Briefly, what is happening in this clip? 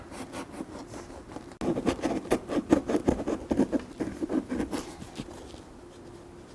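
Rounded edge of a coarse hand file scraping the inside of a PVC boat tube in rapid strokes, roughening the surface to prepare it for gluing a patch.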